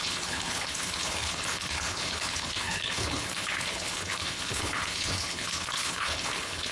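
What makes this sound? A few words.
frying food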